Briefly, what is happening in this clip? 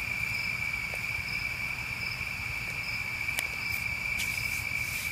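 Crickets trilling steadily in a night-time insect chorus.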